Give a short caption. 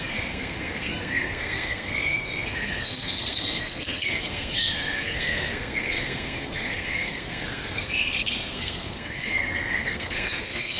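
Several songbirds singing at once.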